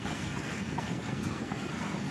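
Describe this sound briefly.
Passenger train running at speed, heard from an open carriage window: a steady rumble of steel wheels on the rails with occasional faint clicks over rail joints.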